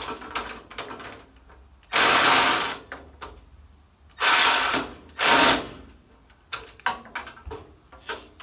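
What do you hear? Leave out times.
Cordless drill run in repeated short bursts on the fasteners of a steel tool cart.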